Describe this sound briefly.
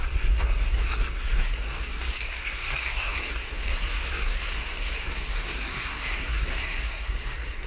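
Wind buffeting the camera microphone as a steady low rumble, over the hiss of choppy sea water rushing past a surfski hull, with scattered splashes and knocks from paddle strokes and chop.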